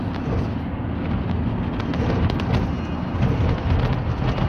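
Steady wind and road rumble from a motorbike moving along the road, with scattered light clicks.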